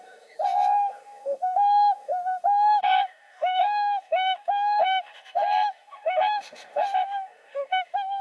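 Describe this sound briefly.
Swans calling.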